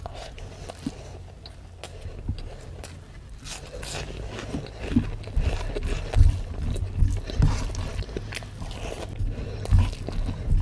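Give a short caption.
A person eating mutton biryani by hand: chewing and wet mouth smacks from handfuls of rice, with soft clicks coming at irregular intervals.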